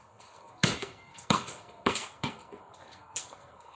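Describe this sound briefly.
A basketball banging off the backboard of a portable hoop and bouncing, over and over: a string of sharp thuds, some in quick runs of bounces that die away.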